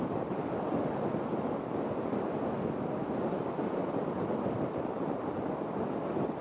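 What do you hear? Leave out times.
Wind rushing over a camera mounted on the outside of a car driving at highway speed, mixed with tyre and road noise.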